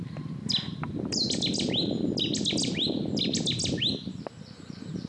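Cetti's warbler singing: a loud burst of repeated sweeping notes in quick clusters, lasting about three and a half seconds, over a low rumbling background noise.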